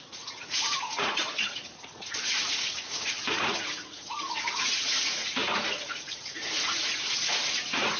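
Water poured from a plastic scoop splashing over wet monkeys and down onto a concrete floor, in several uneven pours a second or two apart.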